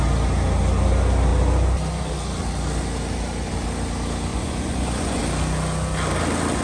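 Walk-behind stump grinder's petrol engine running steadily under load as its cutter wheel grinds down a stump, the note shifting a couple of times.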